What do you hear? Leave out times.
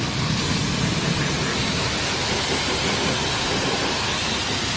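Kranzle K7 pressure washer running with a steady hum from its motor and pump, under the continuous hiss of a wide 40-degree fan of water spraying over an engine bay at half pressure: a light pre-rinse to knock back loose dirt.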